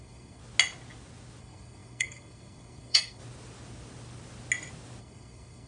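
Cutlery clinking against dinner plates: four short, sharp clinks a second or so apart, over a faint steady low room hum.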